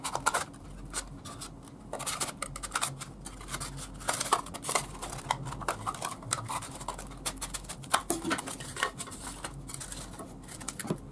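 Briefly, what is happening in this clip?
Scissors cutting a foam cup, with scratching and scattered clicks as the cup is handled.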